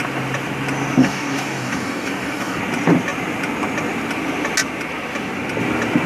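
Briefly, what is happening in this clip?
Car engine idling with steady low cabin noise, broken by scattered, irregular sharp taps.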